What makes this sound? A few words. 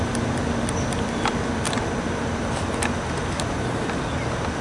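ambient noise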